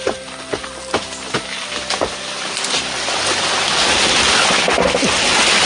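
Banana plant's soft trunk being pushed over by hand: a run of sharp snapping cracks as the stem splits, then a building rustle and swish of the stem and dry leaves as it topples, with loud crashing hits near the end as it comes down.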